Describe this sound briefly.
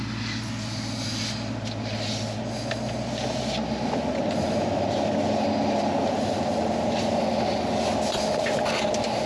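Chevrolet Corvette C8's 6.2-litre V8 running as the car drives off and cruises, heard from inside the cabin. The engine note steps through a few changes.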